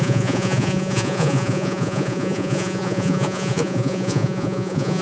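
Motorboat engine idling, a steady low hum, with a couple of faint sharp clicks.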